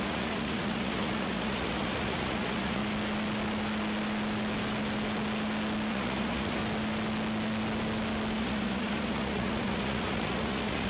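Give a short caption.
Brushless electric motor and propeller of an RC Cub model airplane running in flight, heard close up from the onboard camera: a steady hum over a loud, even hiss.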